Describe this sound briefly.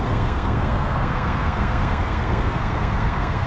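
Steady rush of wind on a motorcycle dashcam's microphone at road speed, with road and traffic noise underneath.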